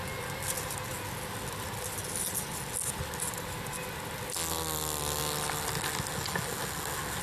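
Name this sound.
beetle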